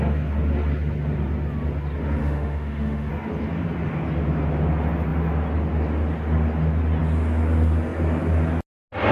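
Canadair water bomber's propeller engines droning steadily in flight. Near the end the sound cuts out for a moment and returns louder.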